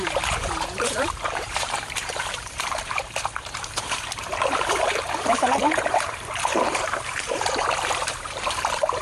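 Muddy shallow water sloshing and splashing as people wade and work a bamboo plunge-basket fish trap, with scattered knocks. Faint voices come and go.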